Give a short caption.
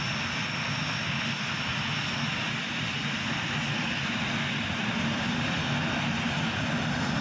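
Boeing 737 Classic's CFM56-3 turbofan engines running steadily at taxi power: a constant jet whine with a high-pitched fan tone over a broad rush.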